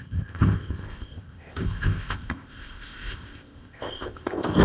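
Wind rumbling on the microphone, with irregular knocks and rustles close to it.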